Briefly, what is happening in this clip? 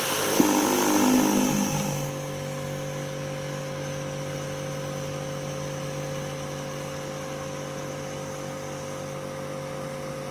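Kärcher K4 Compact electric pressure washer running steadily with a T-Racer surface cleaner on concrete, a constant motor-and-pump hum.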